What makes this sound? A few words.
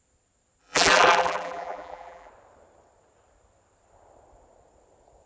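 shotgun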